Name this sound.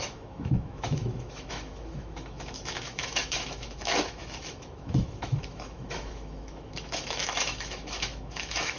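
card pack wrapper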